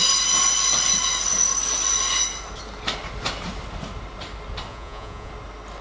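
Train wheels squealing on the rails in several high, steady tones. The squeal stops about two and a half seconds in, leaving a few sharp clicks of wheels passing over rail joints.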